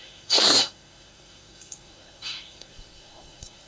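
A single short, breathy burst from a person, like a sneeze or sharp exhale, about half a second in; otherwise very quiet room tone with a few faint ticks.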